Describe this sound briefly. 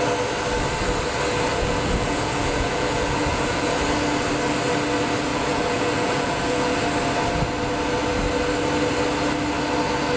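HXE-17DST intermediate copper wire drawing machine running: a steady mechanical hum with several constant whining tones from its motor and drive.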